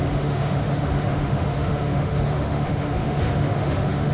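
A steady low engine hum, even in level throughout.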